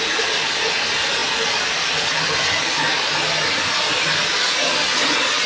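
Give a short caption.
Steady rushing hiss of water flowing through the PVC piping and venturi injectors of a chemical dosing setup, which draw chemical from the tanks through thin suction tubes.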